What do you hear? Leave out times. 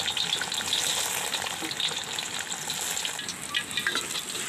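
Hot cooking oil sizzling in a wok as tilapia deep-fries.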